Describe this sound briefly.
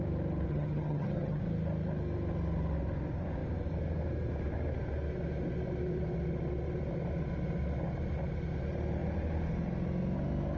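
BMW R1200GS boxer-twin engine running under way, its pitch rising and falling a few times with the throttle, over steady wind and road noise.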